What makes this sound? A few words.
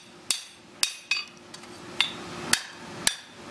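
hammer on anvil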